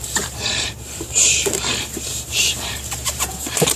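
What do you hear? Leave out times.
Scuffling and rustling as a Belgian Malinois puppy tugs on a rag, with scattered clicks.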